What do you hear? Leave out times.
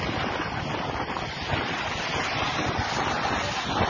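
Wind rushing over the microphone from a vehicle's open window, with steady tyre and road noise as it drives along a hail-covered road. A continuous loud rush that swells and eases without a break.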